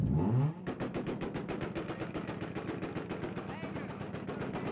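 A car engine revs up, then holds against a two-step launch-control rev limiter, firing a rapid, even string of exhaust pops at about ten a second.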